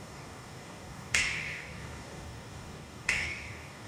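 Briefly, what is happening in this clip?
Percussion clicks.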